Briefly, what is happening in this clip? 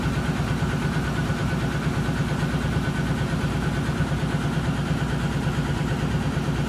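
Diesel locomotive engine running steadily at close range.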